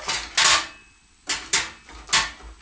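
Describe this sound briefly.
Short pieces of scrap pine 1x2 dropped into the top feed opening of a cold metal rocket stove, knocking and clattering against the metal in a string of irregular knocks.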